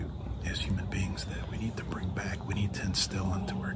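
A man speaking softly in a whisper; his words are too faint for the recogniser to catch.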